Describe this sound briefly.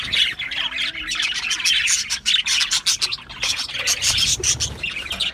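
A flock of budgerigars chattering: a dense, unbroken mass of many overlapping short chirps and calls.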